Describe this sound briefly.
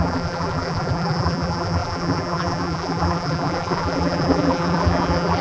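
Insects droning steadily at a high pitch, over a low rumble of outdoor background noise.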